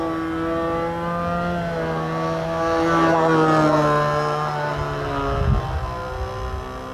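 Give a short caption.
Engine of an RC Phoenix Edge 540 model aerobatic plane fitted with a can muffler, flying past.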